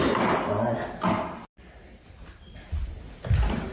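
A sharp knock of furniture being bumped, a chair against a table, followed by a man's brief exclamations. After a sudden cut, low thuds of furniture and movement come near the end.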